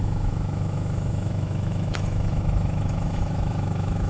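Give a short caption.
Steady low hum of an engine running at a constant speed.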